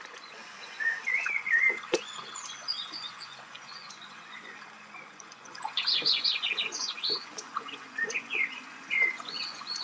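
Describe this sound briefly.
Small songbirds chirping, with repeated short high trills.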